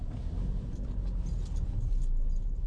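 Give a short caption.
Car driving on wet streets, heard from inside the cabin.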